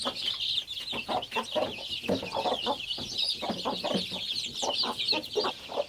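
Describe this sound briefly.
A brood of young chicks peeping continuously in a dense, high chorus, with hens clucking lower beneath them.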